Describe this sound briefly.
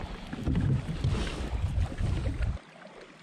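Water lapping at a kayak hull with wind rumbling on the microphone and a few light knocks and clicks from handling the boat and rod.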